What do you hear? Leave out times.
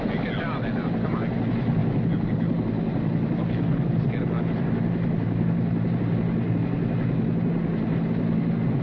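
A UH-1 Huey medevac helicopter's turbine and rotor making a loud, steady drone in flight.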